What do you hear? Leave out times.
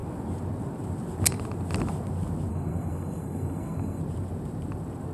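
Car driving slowly, heard from inside the cabin: a steady low rumble of engine and tyres.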